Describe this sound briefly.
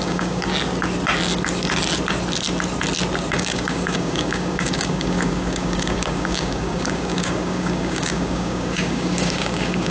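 Screwdriver turning a small screw into a handheld radio's plastic belt clip.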